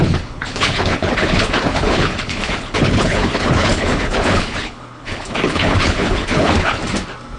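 A dog spinning round and round on a bed, its paws and body scrabbling and rustling the quilt in a quick irregular run of scratches and rustles, with a brief loud burst at the very end.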